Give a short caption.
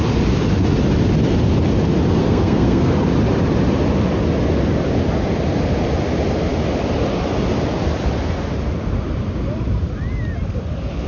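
Ocean surf breaking and washing up a sandy beach.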